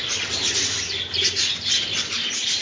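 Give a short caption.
A flock of budgerigars chattering and chirping constantly while crowding a feeding dish, with wings fluttering as birds land and jostle.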